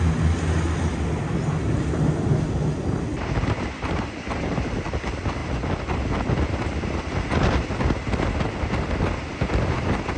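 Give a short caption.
Ordinary passenger train running, heard from on board: a loud, dense rushing noise full of crackling buffets.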